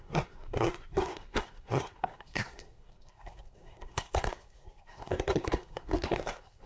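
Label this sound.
ice chewing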